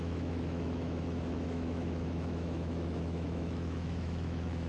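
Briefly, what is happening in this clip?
Steady drone of a single-engine propeller airplane's engine and propeller, heard from inside the cabin in flight.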